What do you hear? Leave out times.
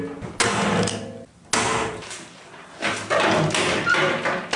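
Cordless drill boring through the sheet steel of an old steel box.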